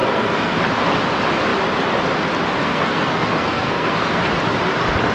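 Steady rushing of a fast-flowing river: an even, unbroken wash of water noise.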